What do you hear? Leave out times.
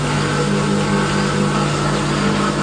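Steel chain-making machine running steadily: a constant motor hum with a dense metallic rattle over it from the machine and the moving chain.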